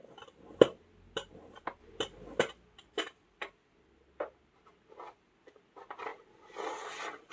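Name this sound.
ink roller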